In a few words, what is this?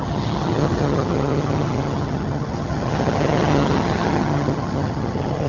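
ocean waves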